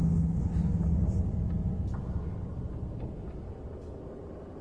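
Deep, low rumble in a horror trailer's soundtrack, starting abruptly with a hit and slowly fading away.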